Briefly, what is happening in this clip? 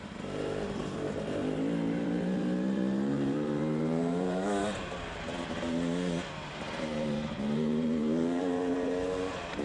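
Beta RR 300 single-cylinder two-stroke engine revving up and down under throttle, its pitch climbing repeatedly and falling back.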